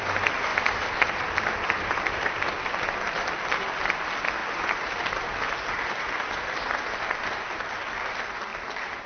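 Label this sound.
applause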